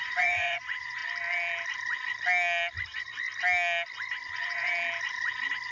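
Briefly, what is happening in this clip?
Recorded ornate frog call played through a phone speaker.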